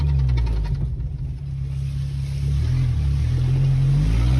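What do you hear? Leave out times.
A 1997 Nissan's engine is driven along a rough dirt trail, heard from inside the cab.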